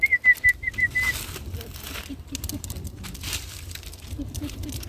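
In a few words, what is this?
whistle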